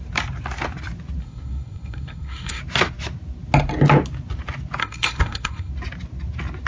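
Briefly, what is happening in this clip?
A Smith & Wesson folding knife cutting the seal on a cardboard box, with scattered sharp clicks and short scrapes as the box is handled and its flap opened.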